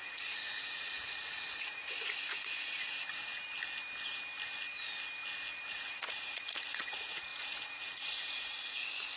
Sound effects > Objects / House appliances
Modern Washing Machine Process Overview
Full BEKO B5WFT78410W cycle sped up from 2h 54m 22s to 3m 30s and Normalized/Limiter-ed in Audacity. The purpose is to have a visual and audible representation of an entire washing program in a compressed form. The original is imperfect with me entering the room and shuffling about a few times. My favorite part is probably the down-howl around #3:19
laundry, washing-machine